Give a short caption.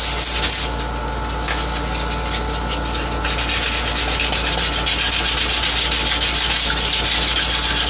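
Sandpaper rubbed by hand in quick back-and-forth strokes over a hardened epoxy resin surface: light scuff-sanding to give a new resin coat a tooth to grip.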